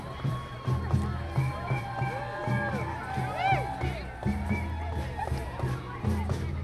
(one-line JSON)
{"title": "St. James's, London, UK - This Presidency Will Not Stand", "date": "2017-01-21 13:00:00", "description": "This is a recording of one of the chants sung on the Women's March on 21st January 2017, where many of us gathered - 100,000 or so according to the estimates - to protest against the threats to human rights and equality posed by the new US President. Recording cut short because once I joined in with the chanting, the audio got very peaky!", "latitude": "51.51", "longitude": "-0.14", "altitude": "31", "timezone": "GMT+1"}